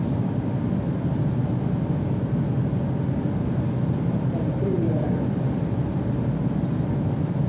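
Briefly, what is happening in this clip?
Steady low hum of room noise in a meeting hall, with no one speaking.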